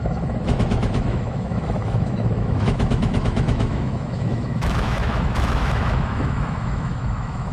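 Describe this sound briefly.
Military helicopter flying low, its rotor and engines a steady rumble.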